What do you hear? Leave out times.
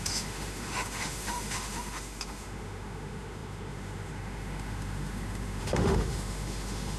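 Ground beef and fried onions sizzling in a steel pot.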